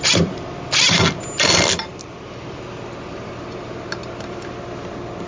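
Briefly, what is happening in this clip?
Hands working a metal conduit fitting into a metal outdoor electrical box.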